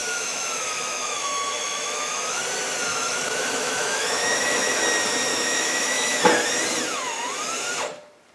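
Power drill driving a self-tapping (Tek) screw into a metal fuel tank. Its motor whine runs steadily and rises slowly in pitch, with a sharp click about six and a half seconds in, then a dip in pitch before it stops about a second before the end.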